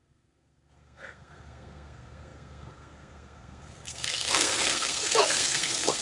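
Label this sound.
water splash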